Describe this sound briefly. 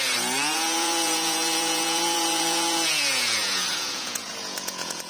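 Kioritz (Echo) 315 brush cutter's 31 cc two-stroke engine idling.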